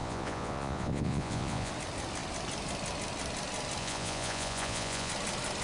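Subaru Impreza S-GT's 2.0-litre turbocharged boxer engine idling steadily, with a light rapid ticking over the rumble. A brief louder bump comes about a second in.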